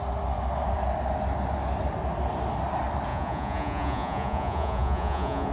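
Steady vehicle noise: a low rumble with a hiss over it, running on without a break.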